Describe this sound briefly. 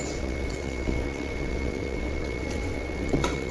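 A hand squeezing and rubbing oiled maida flour in a steel bowl while water is worked in for dough, with soft squishing.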